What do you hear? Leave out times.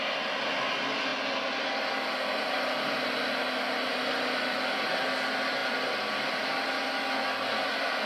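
Premacon Liebherr R956 RC excavator's sound module playing a steady diesel-engine run through the model's speaker while the machine digs: a constant, even whirring.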